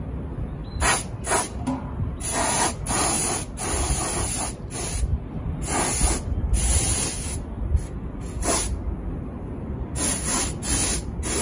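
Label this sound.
spray gun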